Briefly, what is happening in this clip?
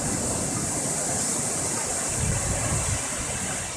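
Rough sea surging against a sea wall.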